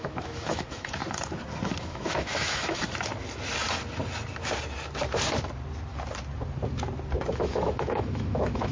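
Cardboard and plastic toy packaging being handled and opened: irregular clicks, scrapes and crinkles.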